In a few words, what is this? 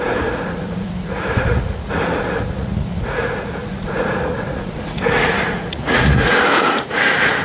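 breathing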